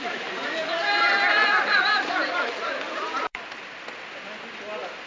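Footballers' voices calling out during a training drill, with several voices shouting together about one and a half seconds in, over a steady outdoor hiss. The sound drops out abruptly about three and a half seconds in, then only the hiss and faint calls go on.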